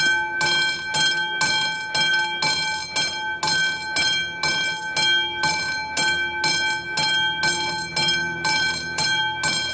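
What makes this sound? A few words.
crossing bell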